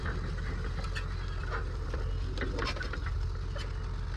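1941 Farmall H tractor's four-cylinder gasoline engine running steadily with a low pulsing beat, with a steady whine and irregular sharp cracks and knocks over it.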